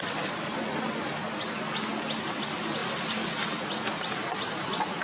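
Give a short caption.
A bird calling.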